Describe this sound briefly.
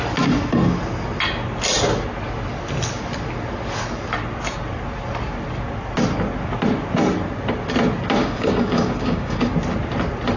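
Irregular clicks, taps and light knocks of hands and tools handling the parts of a cassette deck being put back together.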